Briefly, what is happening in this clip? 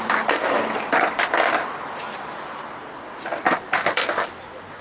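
Skateboard knocking on concrete pavement: a dozen or so sharp clacks of the deck and wheels in two bunches.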